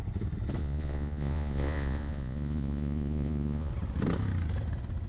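Motorcycle engines idling with a steady low rumble. A second engine note joins for about a second and a half midway, and a single clunk comes about four seconds in.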